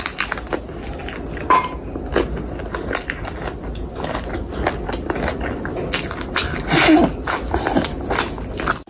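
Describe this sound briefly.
Close-miked eating: biting meat off a chicken drumstick in curry gravy and chewing it with wet, smacking mouth sounds.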